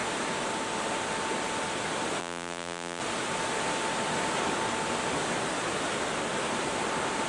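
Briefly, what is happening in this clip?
Steady rushing and churning of a ship's foaming wake as an aircraft carrier turns at high speed, with wind buffeting the microphone in a few short gusts. A faint steady high tone runs under it.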